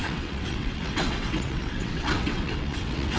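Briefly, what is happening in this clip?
Freight train hauled by a PKP Cargo electric locomotive passing close by, its long rake of enclosed car-carrier wagons rolling past with steady wheel clatter over rail joints.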